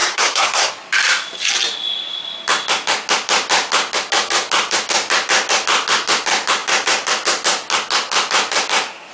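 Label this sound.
metal on glass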